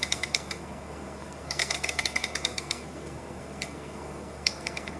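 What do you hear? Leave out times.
Small two-piston gamma-type Stirling engine being spun by hand.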